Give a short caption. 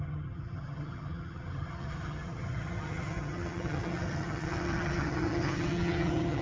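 A 250 hp Mercury outboard motor running steadily.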